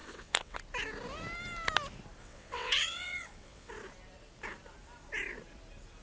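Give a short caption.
Domestic cat meowing over and over, about seven calls, some drawn out with the pitch rising and falling.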